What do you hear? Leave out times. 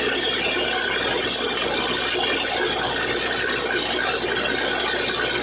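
Truck-mounted borewell drilling rig and its air compressor running, a steady, even mechanical noise with no change or separate knocks.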